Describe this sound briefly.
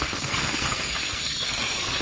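Zipline trolley pulleys running along the steel cable, a steady high hiss, with wind gusting against the microphone underneath.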